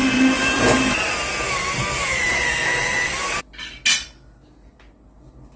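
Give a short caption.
Electric hand mixer running, its beaters churning minced beef in a steel bowl.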